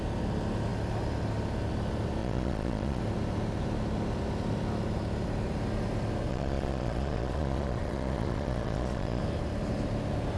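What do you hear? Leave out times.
Cessna 182's piston engine and propeller droning steadily in cruise, heard from inside the cabin.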